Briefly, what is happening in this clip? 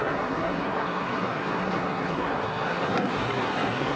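Inside the passenger cabin of a KiHa 200 series diesel railcar under way: steady diesel engine drone with wheel and rail noise.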